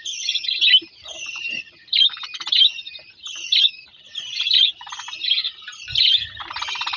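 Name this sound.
budgerigar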